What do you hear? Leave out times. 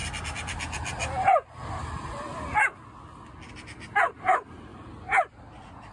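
Small dog barking up at a tree: five sharp barks.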